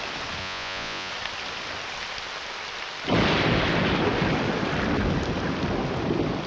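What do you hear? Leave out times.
Thunderstorm.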